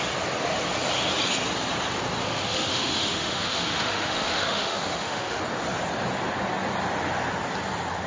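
Steady traffic noise of a busy multi-lane toll road: trucks, buses and cars passing at speed, their engines and tyre noise blending into a continuous sound.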